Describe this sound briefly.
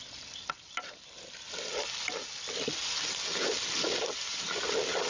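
Sliced onions frying and sizzling in oil in a clay chatti, stirred with a wooden spatula.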